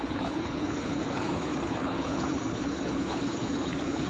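Wind rushing over the microphone while riding a scooter, with the scooter's motor humming steadily underneath.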